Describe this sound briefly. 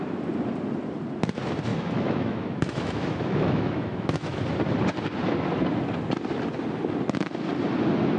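Fireworks display going at full intensity: a continuous dense barrage of shell bursts that blends into a steady rumble.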